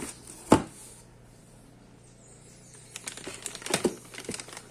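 A single sharp knock under a second in, then a clear plastic bag rustling and crinkling with light clicks over the last two seconds as it is pulled about in a cardboard box.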